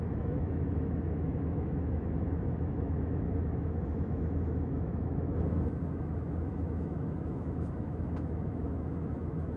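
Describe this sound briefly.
Airbus A320 cabin noise in flight: a steady low rumble and rush of engines and airflow.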